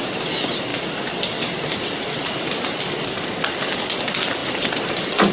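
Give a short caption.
Forest ambience.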